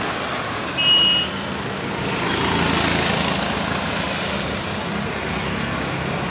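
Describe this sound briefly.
Street traffic noise with vehicle horns.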